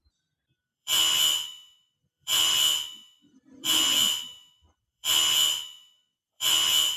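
Alarm buzzer sounding in five evenly spaced bursts, each under a second long, about one every second and a half.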